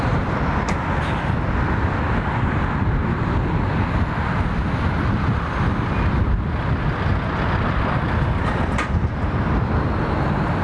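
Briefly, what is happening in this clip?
Road traffic with heavy lorries passing close by on a dual carriageway: a steady drone of diesel engines and tyre noise.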